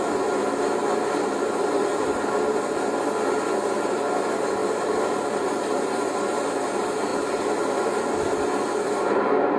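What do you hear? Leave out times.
Steady mechanical hum with a hiss from spray-painting equipment as candy paint is sprayed onto a car body, heard through a television's speaker.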